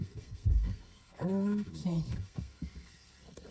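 A sponge rubbing and scrubbing over a cupboard shelf, with a single dull thump less than a second in.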